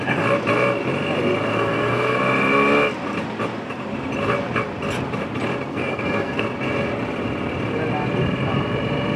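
Tuk-tuk's small engine revving as it pulls away, its pitch climbing, then dropping back sharply about three seconds in and climbing again as it drives on.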